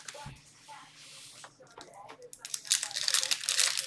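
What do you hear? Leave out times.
Foil baseball card pack wrappers being torn open and crinkled in the hands: two spells of dense crackling rustle.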